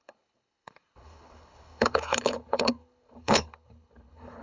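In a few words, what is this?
shotgun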